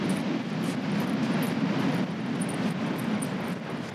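Steady low roar of ocean surf breaking on the beach, easing slightly near the end.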